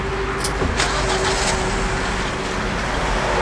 Berlin Wall of Sound, Ostpreussendamm - Lichterfelder Allee